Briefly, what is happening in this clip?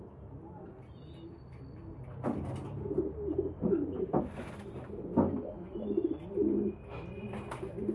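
A flock of domestic pigeons cooing continuously, many overlapping coos.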